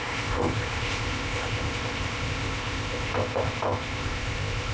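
Spatula stirring thick barbecue sauce in a nonstick pan, with a few short clatters of the spatula against the pan, one about half a second in and three close together near the end, over a steady low hum.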